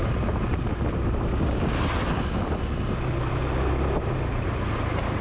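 Wind buffeting the microphone of a moving motor scooter, over the scooter's steady low engine hum. There is a brief louder rush about one and a half seconds in.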